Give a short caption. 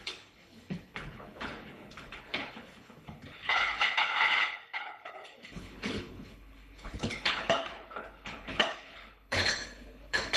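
Cups, crockery and cutlery clinking and knocking at an open dishwasher as dishes are handled in and out of its wire racks, in a run of irregular sharp clinks.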